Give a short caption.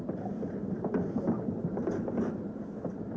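Steam train running: soft exhaust chuffs early on over a steady rumble, with irregular clicking of wheels over rail joints.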